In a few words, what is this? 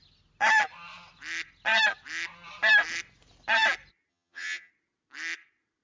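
duck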